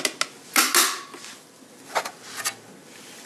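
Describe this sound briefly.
Parts of a Tribest Greenstar Elite twin-gear slow juicer being fitted back together.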